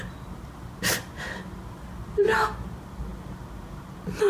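A woman crying between lines: a sharp intake of breath, then two short sobbing gasps, each with a brief catch in the voice.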